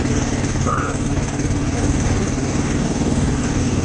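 Linhai 300 ATV's single-cylinder engine running at a steady speed, with a brief high squeak about a second in.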